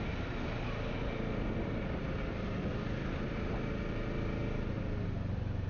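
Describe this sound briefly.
Kawasaki Ninja 650's parallel-twin engine running at low revs while filtering through slow traffic.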